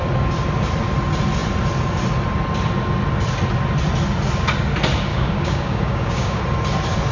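Vertical form-fill-seal packing machine running: a steady low hum with a constant high tone, and repeated clicks about once or twice a second. A louder rasp comes about four seconds in.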